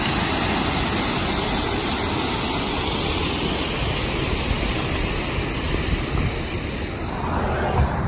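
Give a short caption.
Water pouring over a low concrete mill-dam spillway.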